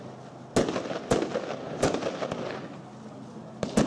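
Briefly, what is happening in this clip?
Fireworks display: a rapid, nearly continuous string of sharp bangs and crackles from aerial shells bursting overhead.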